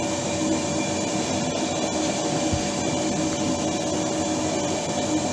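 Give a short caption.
A train in motion heard from inside the driver's cab: steady running noise with a humming drone, and a few sharp clicks from the wheels on the track.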